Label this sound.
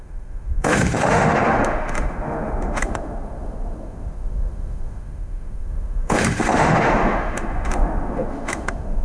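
rifle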